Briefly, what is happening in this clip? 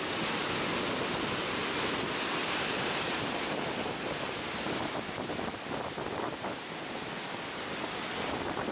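Magog River white water rushing through the gorge rapids below a dam: a steady rush of churning water.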